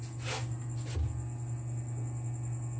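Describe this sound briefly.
Washing up at a stainless-steel kitchen sink: scattered clinks and scrapes of dishes and utensils.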